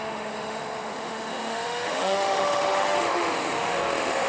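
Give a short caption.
Petrol two-stroke engine, converted from a grass cutter, running an RC aeroplane's propeller in flight. Its pitch rises and falls several times with throttle and the plane's passes.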